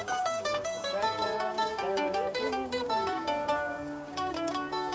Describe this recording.
This is the sound of Kathleen and Aidan jamming by the fireside at our Glen of the Downs Road Protest 20 Years Reunion.